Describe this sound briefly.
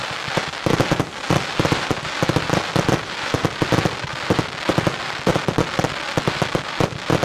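Fireworks display: a rapid, unbroken run of bangs from shells and cakes going off.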